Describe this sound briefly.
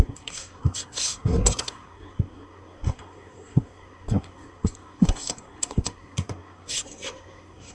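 Irregular light clicks and taps of something being handled close to the microphone.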